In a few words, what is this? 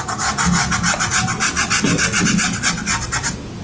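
paintbrush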